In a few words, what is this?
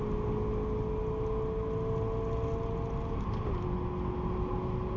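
car engine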